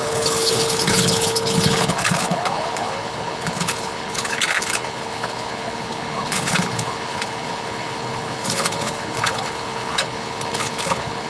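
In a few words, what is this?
paper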